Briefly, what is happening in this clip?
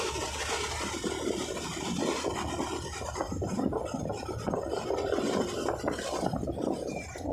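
Wind buffeting the microphone and road noise while riding a two-wheeler through city traffic.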